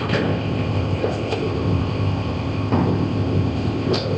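Automatic roti-making machine running with a steady mechanical hum, pressing dough balls into rotis, and a few sharp clicks from its mechanism scattered through.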